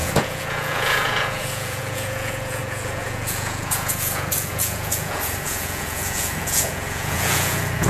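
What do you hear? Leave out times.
Komatsu forklift engine running steadily.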